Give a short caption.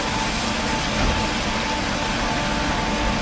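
Automatic rollover car wash running, its rotating brushes scrubbing a car: a steady rush of brushes and water over the whir of the gantry's motors, with a steady humming tone.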